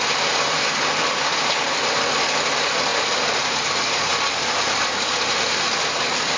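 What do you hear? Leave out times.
Bandit hand-fed wood chipper running, its engine and cutter giving a loud, steady noise.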